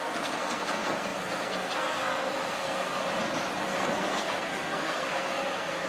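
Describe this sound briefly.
Ballast regulator rolling past on the rails with its engine running and its wheels clicking over the track joints and crossings.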